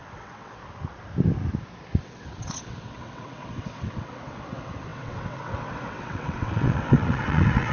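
A small Nissan sedan approaching along the road, its tyre and engine noise growing steadily louder over the last few seconds. A few low thumps come about one and one and a half seconds in.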